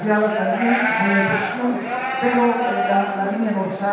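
Dorper sheep bleating, long wavering calls following one another with short gaps.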